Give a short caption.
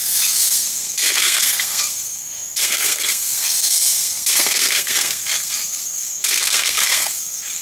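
Hoe blade striking and scraping into dry red soil, stroke after stroke at uneven intervals, with loose earth crumbling.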